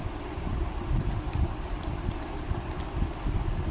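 A few faint clicks of plastic desk-calculator keys being pressed while figures are added, over a steady low rumbling background noise.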